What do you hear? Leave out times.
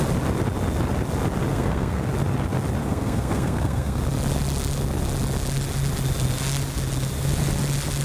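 Drone's propellers and motors humming steadily, heard through its onboard camera's microphone, with a low hum that shifts slightly in pitch and wind rushing over the microphone.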